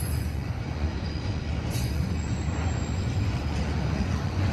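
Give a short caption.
Rail cars of a CSX welded rail train, loaded with long ribbon rail, rolling past with a steady rumble of wheels and some clacking and clanking.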